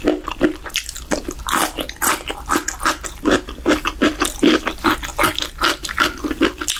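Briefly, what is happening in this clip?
Close-miked eating of crispy fried food: crunchy bites and chewing.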